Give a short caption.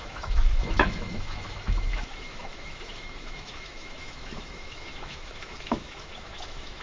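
Steady rain patter.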